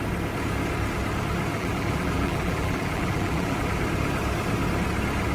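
A car engine idling steadily at the battery while its charging system is being tested.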